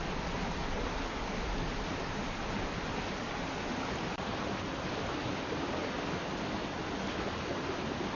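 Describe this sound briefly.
Steady rushing background noise.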